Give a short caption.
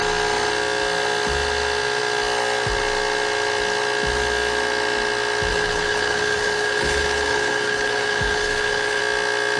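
Nespresso capsule coffee machine's pump buzzing steadily as it pushes coffee out into the cup.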